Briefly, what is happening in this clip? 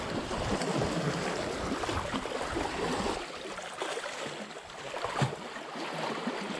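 Sea water sloshing and lapping around shoreline rocks, with scattered knocks and clicks of handling close to the microphone.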